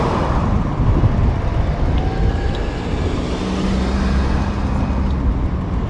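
Car traffic passing on a city street, heard from a moving bicycle, with wind rumbling on the microphone. A steady hum, like an engine, comes in about three and a half seconds in and fades out shortly after.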